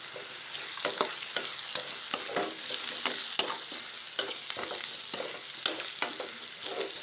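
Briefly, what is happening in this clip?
Onions, green chillies and ginger-garlic sizzling in groundnut oil in a steel kadai, while a perforated steel ladle stirs them, scraping and knocking against the pan.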